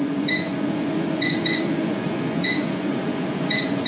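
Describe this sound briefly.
Kitchen handling noises: a string of clicks and knocks as things are picked up and set down on the counter.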